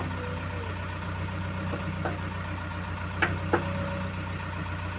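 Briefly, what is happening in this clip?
JCB backhoe's diesel engine idling steadily while its bucket is changed.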